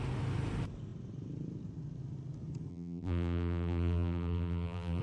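KTM Duke 390's single-cylinder engine running as the motorcycle rides slowly, with road and wind noise on the onboard mic. The sound goes duller from about half a second in until about three seconds in, then returns.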